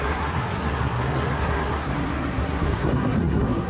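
Steady engine and road noise from a motor vehicle close by, with wind rumbling on the microphone. The higher hiss falls away about three and a half seconds in.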